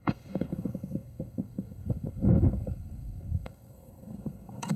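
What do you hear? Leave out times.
Plastic slime tub being handled on a table: a run of small clicks, taps and crackles.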